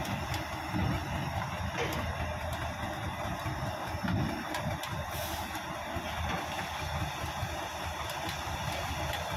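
Caterpillar D6D bulldozer's diesel engine running steadily in wet clay, with a dump truck working close by, scattered metallic clicks and two heavier thumps, about half a second in and about four seconds in.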